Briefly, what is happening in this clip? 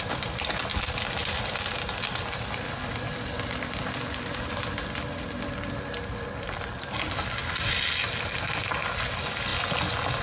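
Food sizzling in a frying pan, with the clicks of a utensil.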